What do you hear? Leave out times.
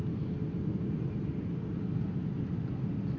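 Steady airliner cabin noise in flight: a constant low rumble of engines and airflow.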